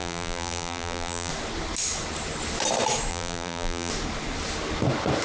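A farrier's hammer striking horseshoe nails at the hoof: four quick sharp taps near the end. About halfway through there is a short burst of small metallic clinking.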